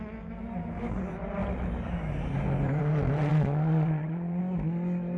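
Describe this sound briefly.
Ford Fiesta R5 rally car's turbocharged 1.6-litre four-cylinder engine driven hard, its pitch repeatedly climbing under acceleration and dropping through gear changes and braking for corners.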